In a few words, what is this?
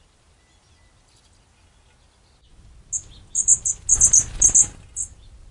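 songbird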